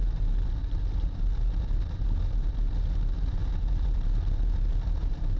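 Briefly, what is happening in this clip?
Wind rushing and buffeting on the microphone of a Honda CRF250L at road speed, with the bike's single-cylinder engine running underneath.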